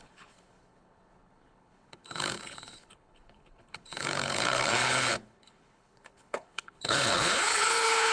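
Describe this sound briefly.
Cordless drill boring holes into brick, in two long steady runs with a short stop between them. Each run starts with a quick spin-up and the pitch sags slightly under load.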